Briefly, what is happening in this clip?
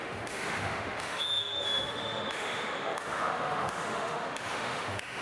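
Volleyball ball hits and voices echoing in a sports hall.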